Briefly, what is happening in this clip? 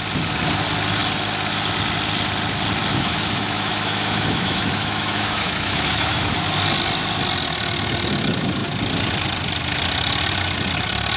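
Diesel tractor engines running hard under load.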